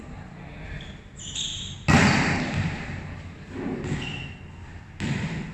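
A ball striking the hard court floor: two loud hits, about two and five seconds in, each echoing and dying away slowly in a large hall.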